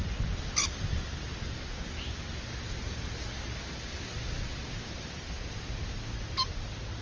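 Wind rumbling on the microphone, with two brief, sharp high chirps, about half a second in and about a second before the end.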